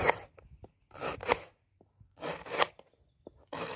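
Kitchen knife slicing through a fresh young bamboo shoot on a wooden cutting board, cutting it into rings: four cuts about a second apart.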